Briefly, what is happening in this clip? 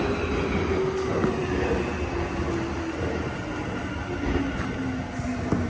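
Tobu 50000-series electric train running, heard from inside the driver's cab.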